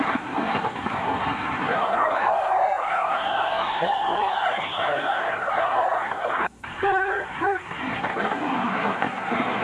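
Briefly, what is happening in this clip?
Players and coaches shouting and talking over one another at a football game, with no single voice clear.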